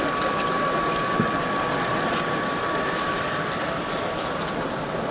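Steady background noise of a LEGO train exhibition hall: a mechanical hum with a faint steady whine and a few light clicks.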